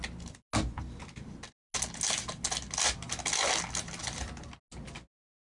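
Trading cards and a foil card pack being handled: a sharp click just under a second in, then a run of crinkling and clicking lasting about three seconds.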